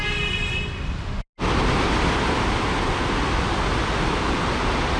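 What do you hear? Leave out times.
Street traffic running past.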